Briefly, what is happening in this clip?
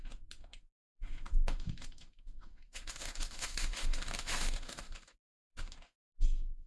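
Plastic trading-card pack wrapper crinkling and tearing open, with cards being shuffled in between: stretches of rustling broken by short gaps and a few sharp clicks.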